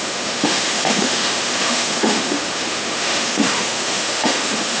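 Chopped green chillies and fried chicken pieces sizzling steadily in oil in a nonstick wok. A wooden spatula stirring them scrapes and knocks against the pan every second or so.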